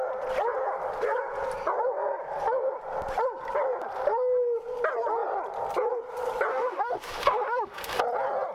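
Coonhound baying at a treed raccoon: a rapid run of short chop barks, with one longer drawn-out bawl about four seconds in. The steady treeing bark signals that the dog has the raccoon up a tree.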